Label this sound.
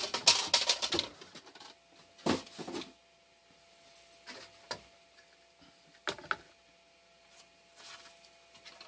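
cardboard box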